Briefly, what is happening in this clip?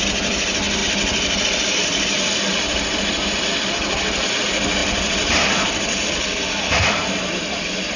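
Shay geared steam locomotive standing with steam up, hissing steadily.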